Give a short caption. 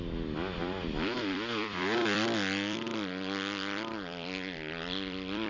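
2020 Honda CRF250R's single-cylinder four-stroke engine through a Yoshimura RS-9T full exhaust system, revving up and down repeatedly as the dirt bike is ridden hard through turns in sand.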